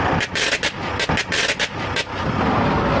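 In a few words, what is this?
train wheel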